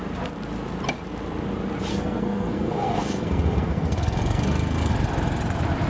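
Motorcycle engine kick-started, then running steadily. A sharp click comes about half a second in, and the low engine rumble grows stronger from about halfway through as the bike moves off.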